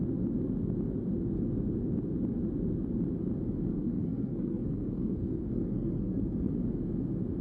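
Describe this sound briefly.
Steady, even cabin noise of an airliner in flight, a constant deep rush heard from a window seat.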